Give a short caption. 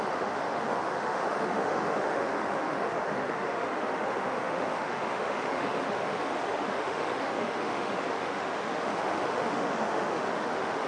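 Surf breaking and washing up a sandy beach: a steady rushing noise that swells and eases only slightly.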